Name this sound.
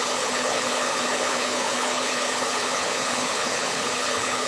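hair dryer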